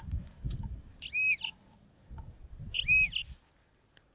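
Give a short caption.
Metal detector sounding three short, wavering tones that rise and fall in pitch as it passes over a target it reads as iron, with the scraping and rustling of digging in the soil between them.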